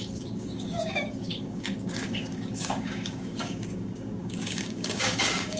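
Small plastic bag rustling and crinkling in a toddler's hands, with scattered light clicks as goldfish crackers are picked off a tile floor and dropped in, loudest about four and a half seconds in. A child whimpers briefly twice.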